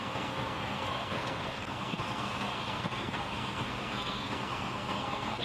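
Fire-engine motor running steadily at the fire scene, a constant low engine hum under a broad rush of noise, as when the engine drives the pump that feeds the hoses. A second low tone joins near the end.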